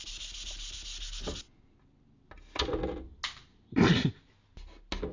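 Chalk writing on a blackboard: one long scratchy stroke of nearly two seconds, then a run of short strokes and dabs, the loudest a little past the middle.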